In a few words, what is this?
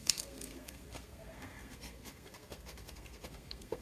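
drawing on paper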